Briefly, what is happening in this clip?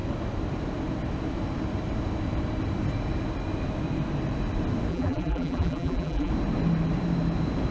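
ICE 3 high-speed electric train (class 403) rolling slowly into the platform with a steady rumble.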